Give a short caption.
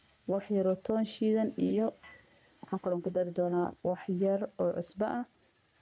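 A woman's voice in four short pitched phrases, with quiet pauses between them and no clear words.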